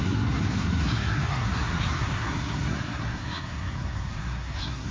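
Low rumble of road traffic, slowly fading, with a faint high chirp repeating about once a second.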